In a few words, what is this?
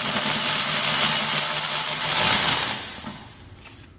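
power tool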